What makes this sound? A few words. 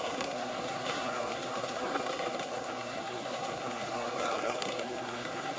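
drill press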